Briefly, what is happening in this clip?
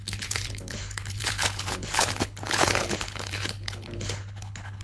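Foil wrapper of a Kinder Cards wafer crinkling and tearing open in the hands.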